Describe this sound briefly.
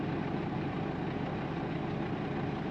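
Diesel engine of a tandem-axle dump truck running steadily with its loaded bed raised for dumping gravel.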